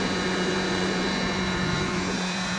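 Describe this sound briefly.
RC model plane's motor and propeller running at a steady speed in flight, heard through a keychain camera taped to the airframe: one unchanging drone with a buzzy edge.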